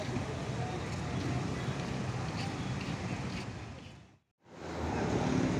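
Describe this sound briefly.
A tour coach's diesel engine running steadily as it drives slowly past in street traffic, a low hum under general traffic noise.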